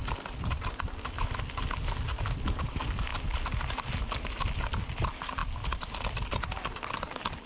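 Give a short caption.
Horses' hooves clip-clopping steadily on a paved lane, several horses walking and trotting together.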